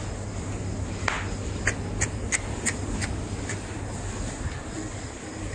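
Crickets chirping steadily, with a quick run of about seven sharp clicks between one and four seconds in.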